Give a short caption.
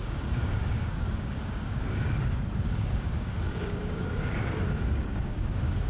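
Steady rush of wind over the microphone from a wingsuit in fast flight, heaviest in the low end, with a faint high whistle that comes and goes.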